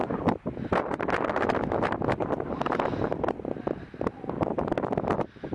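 Wind buffeting a handheld phone microphone in loud, gusty rushes, mixed with many short knocks and rustles from the microphone being handled and carried.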